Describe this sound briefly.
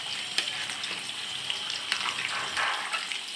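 Chicken curry gravy simmering and bubbling in a metal kadhai, with a steady liquid hiss. A metal ladle stirs it, clinking and scraping against the pan again and again.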